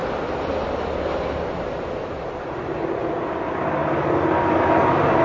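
Freight wagons rumbling past and fading, then a diesel locomotive engine working hard up the grade, with a steady pitched engine note growing louder as it approaches over the last few seconds.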